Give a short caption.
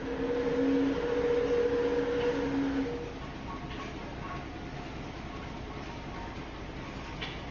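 Stationary steam engines running in an engine shed.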